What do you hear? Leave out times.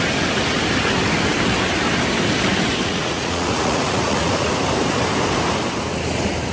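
Fast river rushing over rocks in rapids.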